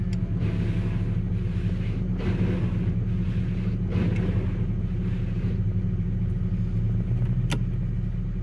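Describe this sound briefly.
Vehicle engine idling steadily, heard from inside the cab as it runs after a cold start.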